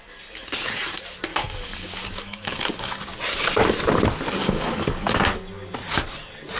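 A cardboard case of trading-card boxes being opened by hand: the flaps are pulled back and the shrink-wrapped boxes inside are handled. It is an irregular run of rustling and scraping with several sharp knocks, the loudest about three and a half and five seconds in.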